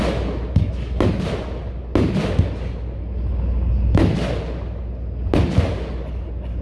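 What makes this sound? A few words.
fireworks cake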